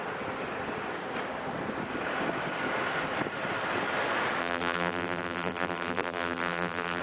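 Steady rush of passing traffic, swelling about two and a half seconds in and easing off again near the end.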